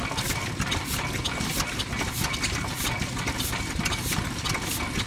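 Yanmar Diesel Type HC 10 hp large single-cylinder diesel engine running steadily, with a slow, even beat of about two strokes a second. Its exhaust puffs out like a breath through the silencer.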